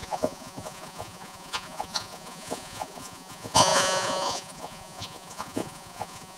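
Close-miked mouth sounds: scattered small clicks from the lips and mouth, with one brief, louder rush of noise about four seconds in.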